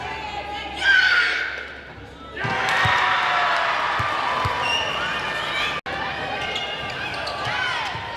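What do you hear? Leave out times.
A basketball bouncing on a hardwood gym floor now and then, under crowd and player voices and shouting that echo in a large gymnasium.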